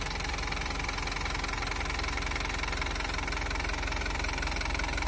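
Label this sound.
diesel engine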